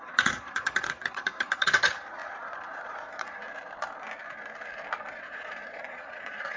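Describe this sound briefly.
Marbles rolling round and round the plastic funnel bowls of a marble run, a steady rolling whir.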